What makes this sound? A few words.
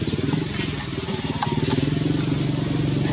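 engine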